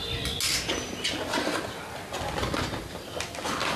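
Cardboard gift box and its paperboard insert being handled and folded: scattered rustles, scrapes and light taps, the sharpest about half a second in.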